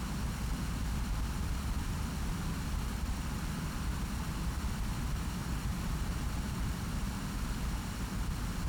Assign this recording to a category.
Soundscapes > Nature